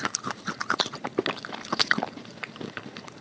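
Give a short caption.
Close-miked crunching and chewing of dried clay: bites of grey clay diya pieces breaking into a dense run of sharp crackles and clicks.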